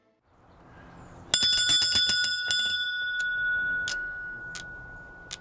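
Wall-mounted porch bell rung by pulling its cord: a fast run of clangs, then four single strikes about two-thirds of a second apart, each ringing on and slowly fading.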